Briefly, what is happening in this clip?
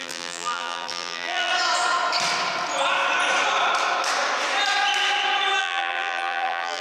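Futsal play in an echoing sports hall: the ball thuds off players' feet and the wooden floor.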